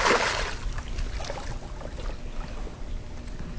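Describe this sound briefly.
A hooked fish thrashing at the water's surface.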